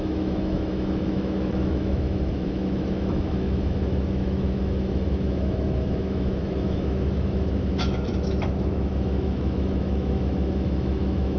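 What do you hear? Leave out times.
Heavy equipment's diesel engine idling steadily.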